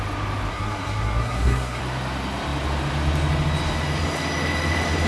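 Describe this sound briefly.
Class 144 Pacer diesel railbus heard from inside the passenger saloon while moving.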